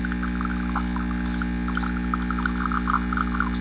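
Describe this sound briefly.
CASABREWS 3700 espresso machine's 20-bar pump humming steadily while pulling a double shot, with espresso streaming and sputtering into the cup.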